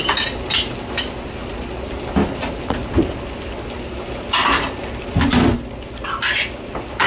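Kitchen utensils and dishes clinking and knocking irregularly during food preparation, about a dozen separate clinks with short rings, the loudest a heavier clatter about five and a half seconds in.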